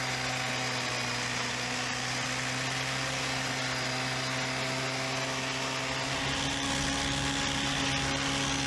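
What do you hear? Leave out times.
Small engine of a backpack tea-harvesting machine running steadily at working speed while its cutter bar trims tea shoots. Its pitch steps slightly a few times.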